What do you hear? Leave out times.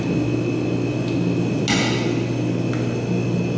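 Kitchenware knocking on a countertop and ceramic bowl during plating.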